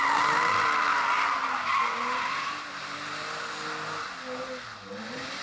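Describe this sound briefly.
BMW 328's straight-six engine revving up and down while the spinning rear tyres squeal and smoke through donuts.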